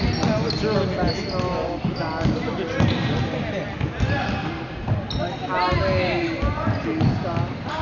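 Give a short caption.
Youth basketball game in a gym: a basketball bouncing on the hardwood floor and sneakers squeaking in short high chirps, under steady indistinct voices of players, coaches and spectators.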